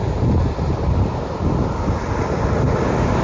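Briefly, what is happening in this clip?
Pacific Ocean surf breaking and washing up a sandy beach.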